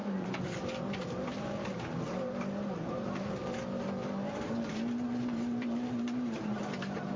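Opel Corsa FA6 rally car's engine heard from inside the cockpit, pulling hard at high revs on a gravel stage. Its note holds steady, climbs about four and a half seconds in and drops back near the end, over a scatter of sharp clicks from gravel striking the car.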